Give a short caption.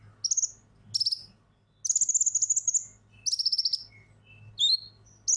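Male Van Hasselt's sunbird (kolibri ninja) singing hard.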